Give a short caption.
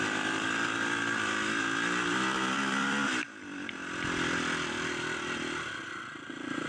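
Dirt bike engine running under load on a trail ride, its revs rising and falling through throttle and gear changes.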